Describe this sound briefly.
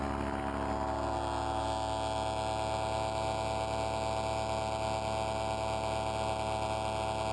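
Paramotor engine and propeller running steadily in flight, a loud continuous drone.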